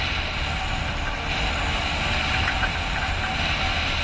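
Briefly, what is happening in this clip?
Toyota Land Cruiser LJ70's diesel engine running steadily as it drives slowly along a rough track, a continuous low rumble. A higher hiss swells and fades several times over it.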